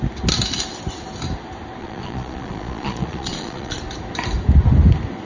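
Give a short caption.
A Pomeranian playing among hard plastic toy animals on a marble floor.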